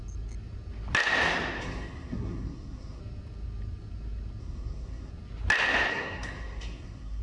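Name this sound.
baseball bat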